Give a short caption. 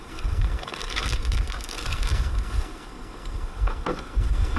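Rustling and crinkling of a chemical protective overgarment and gear as a masked, gloved soldier bends and handles equipment, with bursts of low rumble.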